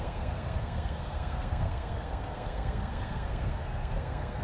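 Wind buffeting the action camera's microphone: a steady low rumble.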